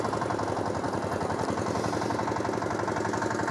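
Engine of a homemade 'desi' tractor running as it drives slowly, its exhaust beating in a rapid, even, hammering rhythm.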